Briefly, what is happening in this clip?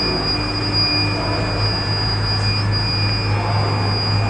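Induction melting furnace running: a steady high-pitched whine over a low hum.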